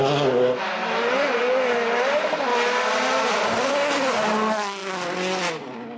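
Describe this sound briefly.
Several World Rally Cars, each with a turbocharged four-cylinder engine, passing one after another. The engines rev hard and fall away repeatedly through gear changes and corners.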